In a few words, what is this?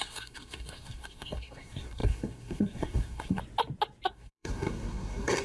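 animal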